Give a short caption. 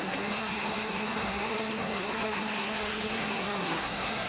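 Several chainsaw engines running and revving among a crowd, continuous through the whole stretch, with crowd voices underneath.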